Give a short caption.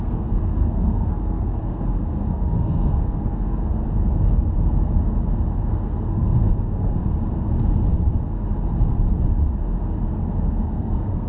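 Steady low rumble of a car driving along the road, heard from inside the cabin.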